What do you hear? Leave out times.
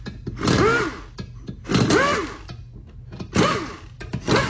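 A 6L90E transmission's front pump squeaks and creaks in the case bore as it is twisted back and forth to work it loose.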